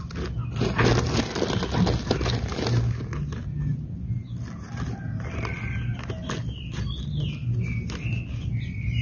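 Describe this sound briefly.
Scattered rustling, tapping and knocks of soil and plastic polybags being handled while banana seedlings are transplanted. Chickens cluck in the background.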